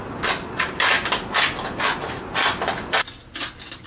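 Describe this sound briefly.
Salt and pepper grinders being twisted by hand.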